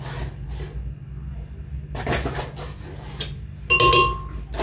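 Kitchen utensils handled over a glass blender jug as ingredients are tipped in: soft rustling, a louder scrape about two seconds in, and a sharp ringing clink about four seconds in.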